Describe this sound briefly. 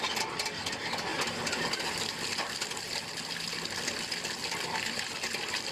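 Water pump running: water splashing and pouring steadily, with many quick metallic clinks.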